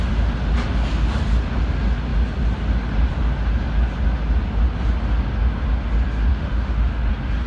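Container wagons of a freight train rolling away over a steel girder bridge, the wheel rumble on the rails receding. Wind buffets the microphone with a deep, fluttering rumble throughout.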